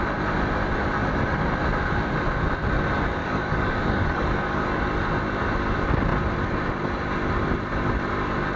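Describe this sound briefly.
Motorcycle engine running at a steady cruising speed with continuous road noise, picked up by a helmet-mounted camera.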